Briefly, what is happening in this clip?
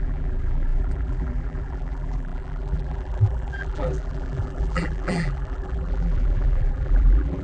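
Low, steady rumble inside the cabin of a JAC M4 minivan driving slowly over a rough dirt road, from the engine and the tyres on the uneven ground.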